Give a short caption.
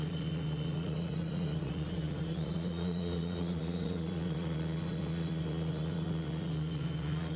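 X525 quadcopter in flight: its four 1000kv brushless outrunner motors and 10x4.5 propellers drone steadily, the pitch wavering slightly as the throttle changes.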